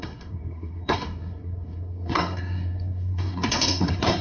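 Plastic fender clips being pried and worked loose on a Toyota 4Runner's fender and liner. Several sharp clicks and snaps, the strongest about two and a half seconds in, then a quick cluster of clicks with scraping near the end, over a low steady hum.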